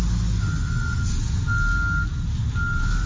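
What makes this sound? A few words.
wheel loader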